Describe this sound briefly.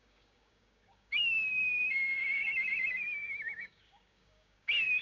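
Eagle cries.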